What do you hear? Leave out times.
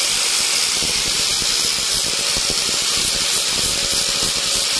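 Small high-speed electric motor, most likely a rotary carving tool, running steadily with a hissing whine and a constant pitch.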